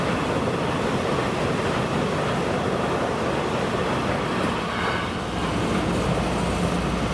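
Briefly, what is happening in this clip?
A freight train of hopper wagons rolling past at speed, wheels clattering on the rail joints.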